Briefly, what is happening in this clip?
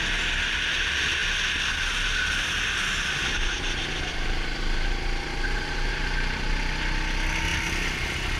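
Racing go-kart engine running hard at speed, its pitch rising and falling as the kart brakes and accelerates through the corners, over heavy wind noise on the onboard microphone.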